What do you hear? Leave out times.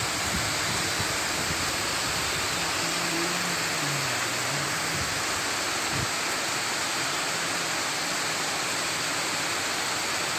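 Heavy rain pouring steadily onto a pond and the surrounding trees: a dense, even hiss of downpour.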